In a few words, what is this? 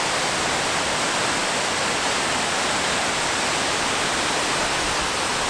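waterfall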